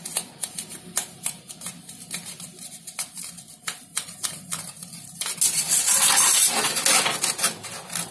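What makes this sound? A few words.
foam handling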